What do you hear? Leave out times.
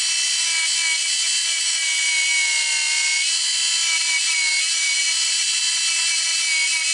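A small electric power tool's motor running with a steady whine whose pitch wavers slightly, as under light load.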